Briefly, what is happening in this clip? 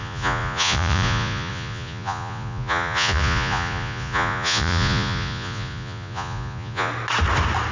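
Table tennis ball struck hard by rubber paddles and bouncing on the table in a forehand smash drill.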